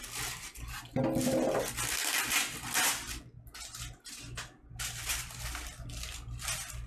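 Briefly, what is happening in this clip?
Styrofoam packing and plastic wrap being handled while unpacking a turntable.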